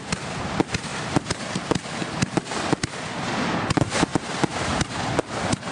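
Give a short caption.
Aerial fireworks display: shells bursting overhead in a dense, unbroken barrage of bangs and crackling.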